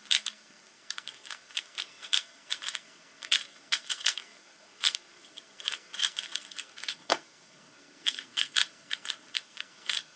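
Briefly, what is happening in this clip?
Valk 3 3x3 speedcube's plastic layers being turned fast in a solve: an irregular run of sharp clicks and clacks.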